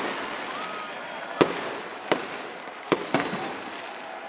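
Firecrackers going off: about six sharp bangs at uneven intervals, two of them close together near the middle, over steady crowd noise.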